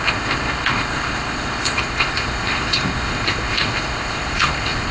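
Eating noises from someone eating a rice-noodle salad by hand: a handful of short, sharp clicks, roughly one a second, the loudest about half a second in, over a faint low hum.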